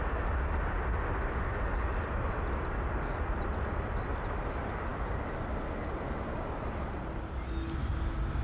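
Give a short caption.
Boeing 787-9 jet engines at takeoff power: a deep, steady rumble that slowly fades as the airliner rolls away down the runway.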